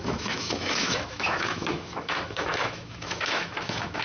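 Cardboard shipping box being unpacked by hand: flaps scraping and knocking and a sheet of packing paper rustling, in an irregular run of short scrapes and taps. Two louder scrapes come about a second in and again later on.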